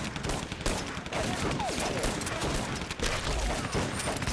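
Dense battle gunfire: many rifle and pistol shots overlapping without a break, like a sustained exchange of fire.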